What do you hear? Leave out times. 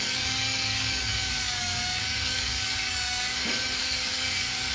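Small electric motor of a model tyre truing lathe running steadily, belt-driving a pair of model car wheels whose rubber tyres are pressed down onto abrasive paper and ground down. A steady whine with a hiss over it.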